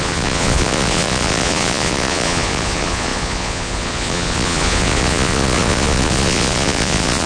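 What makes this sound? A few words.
ocean waves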